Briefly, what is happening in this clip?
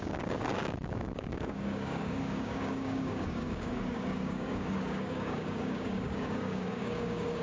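Jet boat running at speed on a river: rushing wind and water noise.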